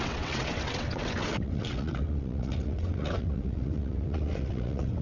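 Black plastic garbage bag rustling and crinkling as it is handled, for about the first second and a half; after that, scattered faint rustles and knocks over a steady low hum.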